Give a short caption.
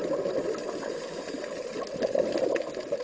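Steady underwater noise: a continuous bubbling, gurgling rush of water picked up by a submerged camera.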